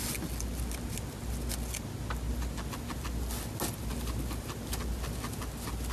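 Guinea pig pulling hay from a rack and chewing it: faint, irregular crisp clicks and crunches, one a little louder about three and a half seconds in.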